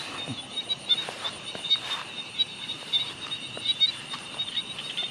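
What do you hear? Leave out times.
Night chorus of insects and frogs: a steady, high, pulsing trill with scattered short, sharp calls and sounds over it.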